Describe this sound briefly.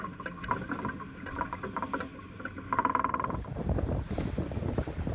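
Motorboat engine running steadily with water washing past the hull.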